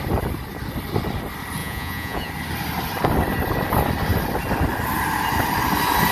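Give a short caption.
Transport for Wales Class 158 diesel multiple unit pulling out of the station and rolling over the level crossing, its engine and wheel rumble growing louder as it approaches and passes.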